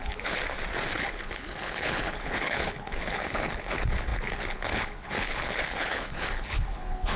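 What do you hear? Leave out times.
Clear plastic packaging bag holding folded clothes crinkling and rustling as it is handled.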